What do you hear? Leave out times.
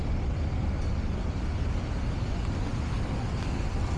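City street traffic on wet roads: a steady hiss and rumble of passing cars and trucks.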